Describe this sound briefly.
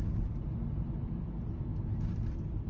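Steady low rumble of a car driving, from its engine and tyres on the road.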